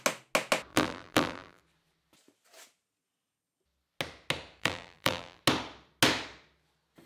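A wooden mallet knocking wooden biscuits down into their glued slots in the apron boards. First comes a quick run of about ten sharp taps, slowing near the end. After a pause of a couple of seconds there are about six more strikes, roughly half a second apart.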